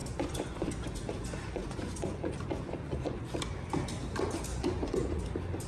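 Light, irregular clicking and ticking, several a second, from a hand screwdriver turning screws into the plastic body of a ride-on toy car.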